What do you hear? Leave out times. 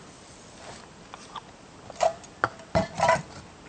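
Camp cookware clinking and knocking: a utensil and pots handled on a camp table. The short clinks come scattered.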